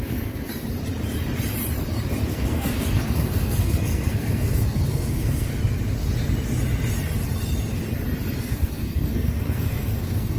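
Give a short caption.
Double-stack container train's well cars rolling past close by.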